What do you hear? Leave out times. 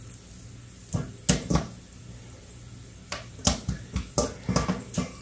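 Soft wet clicks and squelches as calamari pieces are dropped into egg wash and worked by hand in a stainless steel bowl.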